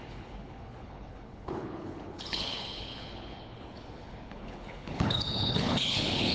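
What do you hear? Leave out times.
A basketball dribbled repeatedly on a hard indoor court floor, with short high squeaks of sneakers on the floor at several points as the players move.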